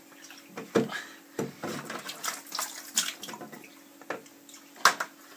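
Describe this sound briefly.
Water splashing and draining from a plastic reverse osmosis filter housing as it is unscrewed by hand over a plastic bucket, with irregular knocks and creaks of the plastic.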